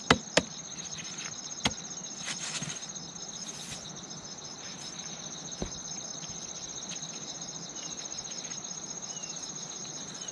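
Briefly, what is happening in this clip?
Machete chopping a wooden stick.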